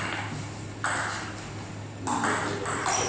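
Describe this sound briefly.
Table tennis ball clicking off paddles and the table: a few spaced bounces.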